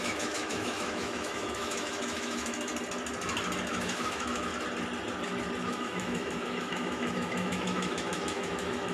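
Electric drain-cleaning machine running steadily, its motor spinning a coiled steel spring cable fed down a clogged bathroom floor drain, with a steady hum and a fast, light rattle from the turning cable.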